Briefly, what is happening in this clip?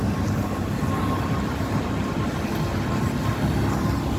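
Steady low drone of boat engines on the river, mixed with wind rumbling on the microphone, with a faint thin whine at times.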